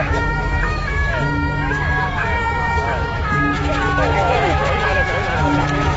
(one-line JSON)
{"title": "Ketagalan Boulevard, Taipei - Occasions on Election-related Activities", "date": "2011-12-10 10:10:00", "description": "Ketagalan Boulevard, Occasions on Election-related Activities, Rode NT4+Zoom H4n", "latitude": "25.04", "longitude": "121.52", "altitude": "13", "timezone": "Asia/Taipei"}